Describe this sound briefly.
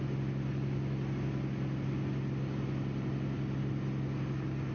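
Large riverboat diesel engines running steadily under way, a constant low drone over a rushing noise of wind and water along the hull.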